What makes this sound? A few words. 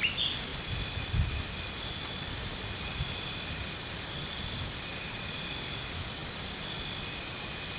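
insects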